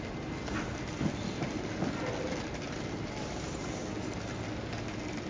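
Steady rumble of a vehicle in motion, with a few light clicks and knocks between a half and one and a half seconds in.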